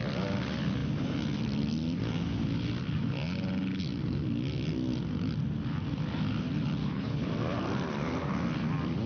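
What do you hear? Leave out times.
Motocross bike engines racing, revving up and backing off again and again so the pitch keeps rising and falling, with more than one bike heard at once.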